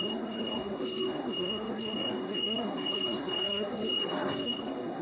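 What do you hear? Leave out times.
Door-closing warning beeps on a Sydney CityRail suburban train, heard inside the carriage.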